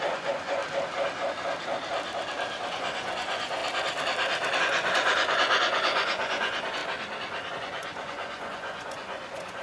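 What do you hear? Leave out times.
O gauge model trains rolling along the layout's track.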